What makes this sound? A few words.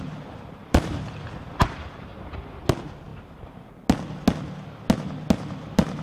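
fireworks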